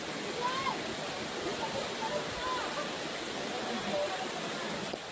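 Waterfall rushing steadily into a pool, with faint voices now and then and a single sharp click about five seconds in.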